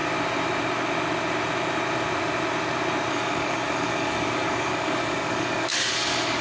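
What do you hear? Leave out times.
Manford SP 160VSL vertical turret milling machine's spindle motor and head switching on and running at a steady speed, a mechanical whine of many even, unchanging tones.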